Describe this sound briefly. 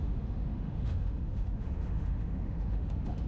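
Airbus A319 cabin noise during landing.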